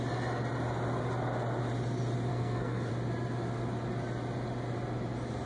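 Supermarket background: a steady low mechanical hum with an even rushing noise over it.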